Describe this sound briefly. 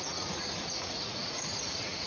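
Tropical rainforest ambience: insects trilling steadily at several high pitches with repeated short chirps, and a few brief bird calls.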